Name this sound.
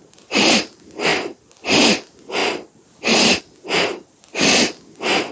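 breathing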